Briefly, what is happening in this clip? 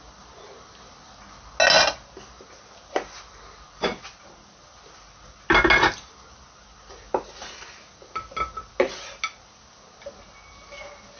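Kitchen clatter as cooked beef is served from a frying pan onto a plate: a string of separate knocks, clinks and scrapes of the pan, plates and utensils, with quiet gaps between.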